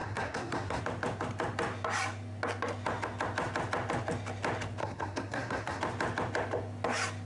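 Kitchen knife rocking through a pile of parsley on a chopping board, the blade tapping the board in a steady run of about five strokes a second as the parsley is chopped fine. The run is broken twice by a brief swish, about one and a half seconds in and again near the end.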